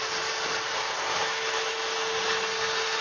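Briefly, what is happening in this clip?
Bosch half-inch-chuck drill spinning a small mounted grinding stone in the vise's screw hole, grinding the metal to enlarge the hole. It runs with a steady whine that shifts higher.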